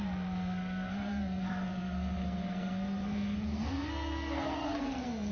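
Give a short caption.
FPV racing quadcopter's brushless motors and propellers whining, recorded by the drone's onboard GoPro.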